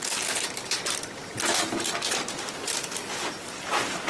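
A few scattered light clicks and rustles of small packaging handled in the hands as an enamel pin is taken out of its wrapping.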